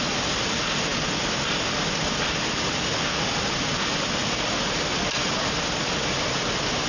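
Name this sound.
factory ambience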